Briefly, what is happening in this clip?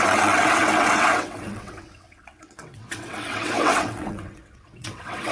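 American Standard Afwall Millennium flushometer toilet bowl flushing, water rushing and swirling through the bowl.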